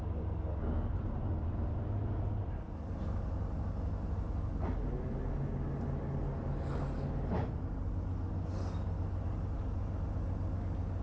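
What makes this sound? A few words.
boat engine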